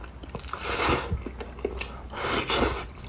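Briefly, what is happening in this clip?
Close-miked chewing and biting of braised meat, with wet tearing as meat is pulled off the bone by hand. There are scattered sharp clicks and knocks.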